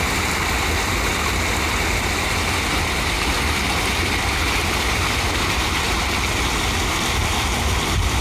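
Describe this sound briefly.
Water from a park fountain spilling over low concrete weirs into the pool, a steady rushing splash.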